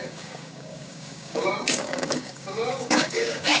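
A child's quiet voice, starting about halfway through and growing louder, with a few sharp clicks of a phone being handled close to the microphone.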